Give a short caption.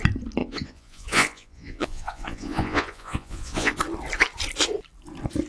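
Close-miked eating: teeth biting and gnawing meat off a grilled tomahawk steak bone and chewing a mouthful of egg-wrapped gimbap, with wet, irregular smacks and crunchy bites.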